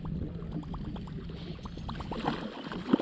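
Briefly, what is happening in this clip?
Low rumble of wind and choppy water around a fishing boat, with small irregular laps and splashes.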